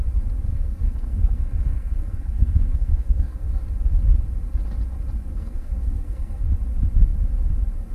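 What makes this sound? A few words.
gunshot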